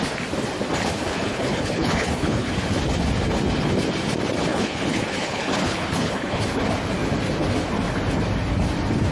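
A train running past, its wheels clacking steadily over the rails.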